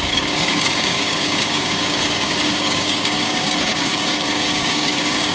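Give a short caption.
Electric food processor running steadily, its blade chopping whole almonds down to small grains.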